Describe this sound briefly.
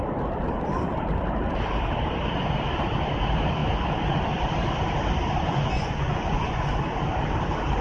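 Steady airliner cabin noise: the constant hum and rush of the aircraft's engines and airflow heard from a passenger seat.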